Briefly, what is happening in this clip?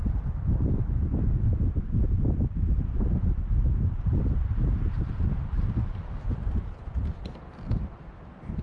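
Homemade hazel-framed bucksaw cutting through a fallen log.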